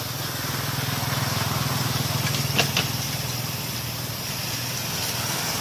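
Motor vehicle engine running, a steady low hum that swells about one and a half to two and a half seconds in and then eases off, as of a vehicle passing by.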